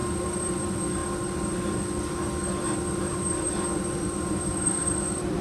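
Steady droning hum in the shop, with a few short faint scrapes of a small brass hand plane shaving the end grain of walnut, about halfway through and again near the end.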